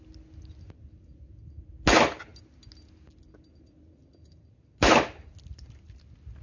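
Glock 17 9mm pistol fired in slow, aimed single shots: one right at the start, then two more about three seconds apart. Each sharp shot is followed by a few faint clinks.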